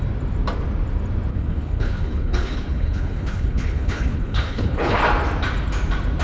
Elgar Rd S, Reading, UK - Construction sounds of 112 new apartments across the river from my house
Across the river from me they are building 112 apartments. Sony M10 with Primo boundary array.